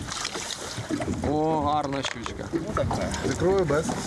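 Brief, indistinct men's voices on a small fishing boat out on the water, with a few short knocks and clicks from gear being handled in the boat.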